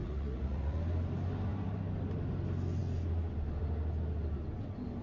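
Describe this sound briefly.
Mitsubishi Fuso Aerostar city bus's diesel engine heard from inside the bus. It runs with a steady low hum.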